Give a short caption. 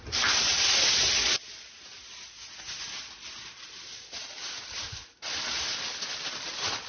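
Aluminium foil rustling and crinkling as it is spread and pressed over a baking dish.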